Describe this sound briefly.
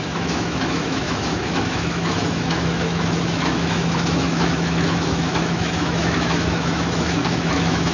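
Steady mechanical din of snack-factory packing machinery running, with rapid clicking and a low hum through most of it.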